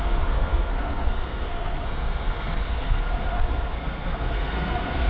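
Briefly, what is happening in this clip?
Boeing 787-8 airliner's jet engines at takeoff thrust during the takeoff roll: a loud, steady jet roar with a high whine that rises slightly in pitch.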